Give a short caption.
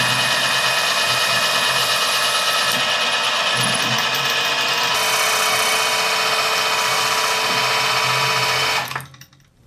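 Milling machine spindle running and its cutter cutting aluminium, a steady whine over a cutting hiss.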